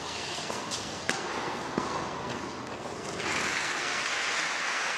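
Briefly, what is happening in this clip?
Tennis rally: a series of sharp racket-on-ball strikes and bounces.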